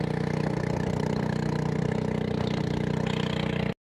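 Small motorboat's engine running steadily at speed, with the rush of water along the hull; it stops abruptly near the end.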